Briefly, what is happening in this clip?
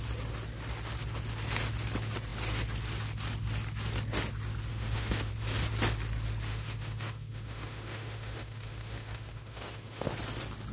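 Dry sugarcane leaves and leaf litter rustling and crackling in short, irregular bursts under a gloved hand, over a steady low hum.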